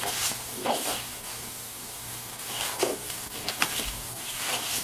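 Sheets of 12x12 scrapbook cardstock paper being handled and slid over one another: a few short, soft rustles and sliding sounds as a sheet is lifted and turned.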